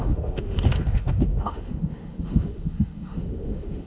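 Wet mud squelching and sucking in a series of short, irregular strokes as a sheep stuck in a tidal mudflat is pulled free by hand, over a low rumble.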